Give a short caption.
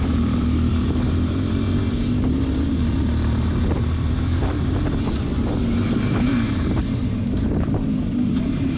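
Motorcycle engine running as it is ridden slowly, its note rising and falling gently with the throttle.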